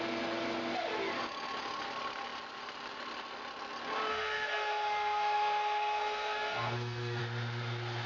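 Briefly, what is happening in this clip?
Bandsaw running and cutting a small piece of wood.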